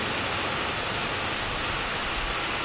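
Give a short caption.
Heavy rain falling steadily on a flat rooftop and leafy trees: a dense, even hiss of drops.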